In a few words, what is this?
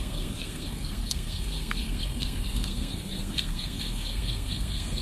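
animal chirping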